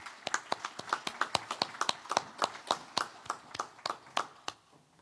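A small group of people clapping, the separate hand claps heard one by one rather than as a dense roar, thinning out and stopping near the end.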